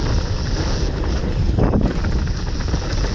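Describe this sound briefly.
Wind rushing over the camera microphone and a mountain bike rattling and knocking as it descends a rough trail.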